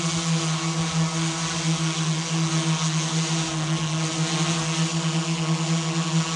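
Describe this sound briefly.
Multirotor camera drone's motors and propellers humming steadily at one pitch in flight, picked up close by the drone's own camera.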